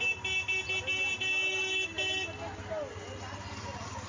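A vehicle horn sounding a string of short honks for about two seconds, over the hum of street traffic and passing voices.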